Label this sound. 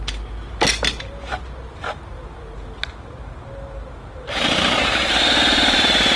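drill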